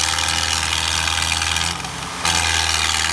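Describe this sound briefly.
Tractor diesel engines running hard under heavy load, pulling a soil-laden trolley stuck in soft ground out on a tow chain.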